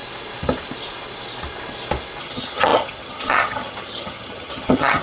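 A series of short, irregular knocks over a faint steady background, the loudest two about two and a half and three seconds in, with a quick double knock near the end.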